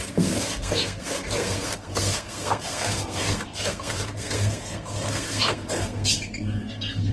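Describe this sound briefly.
Paintbrush scrubbing waterproofing coating onto a rough concrete floor and wall corner in rapid back-and-forth strokes, bristles rubbing and scraping on the surface.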